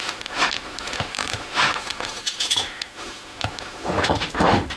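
Scattered scrapes, rustles and small clinks of a caver moving through a tight rock passage: the oversuit rubbing on rock and the harness gear clinking. The loudest scrape comes about four seconds in.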